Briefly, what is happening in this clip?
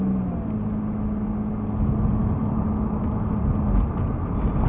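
Road and engine noise heard from inside a moving car, a steady low rumble with some held low tones.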